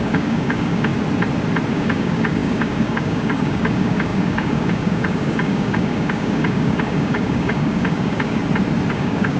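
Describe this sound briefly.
Semi truck's diesel engine idling steadily, heard from inside the cab, with a regular light ticking running through it.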